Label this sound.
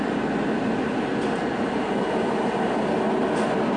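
train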